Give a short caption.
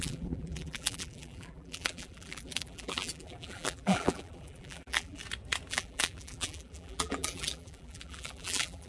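Copper winding wire being pulled and broken off a small transformer's plastic bobbin by hand: irregular crackling, snapping and tearing clicks with short gaps between them.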